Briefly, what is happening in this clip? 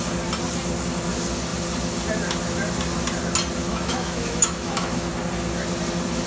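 Chopped steak and onions sizzling on a flat-top griddle while two metal spatulas chop, scrape and turn the cheesesteak meat, with frequent irregular clanks of steel on the steel plate. A steady low hum runs underneath.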